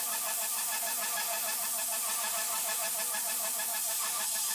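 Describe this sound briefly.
A 4-inch side milling cutter on a Tormach PCNC 1100 slotting an aluminium heat sink: a steady machining whine with several pitched tones, under the hiss of a compressed-air blow gun aimed at the cutter.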